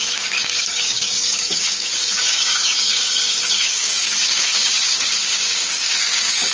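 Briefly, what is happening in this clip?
Eggplant slices sizzling loudly as they fry in hot mustard oil in a pan.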